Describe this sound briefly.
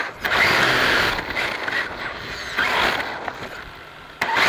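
An XTM XT2E electric RC buggy heard through its own onboard camera. The motor and gear whine sweeps up and down in pitch as the buggy speeds up and slows, with bursts of low tyre and wind rumble on the faster runs.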